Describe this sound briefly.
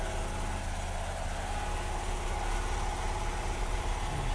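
Generator engine running steadily, a loud continuous hum.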